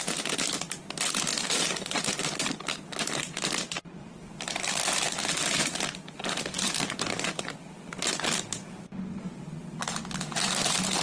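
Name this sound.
plastic bag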